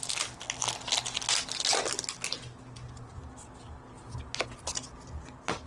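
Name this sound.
card pack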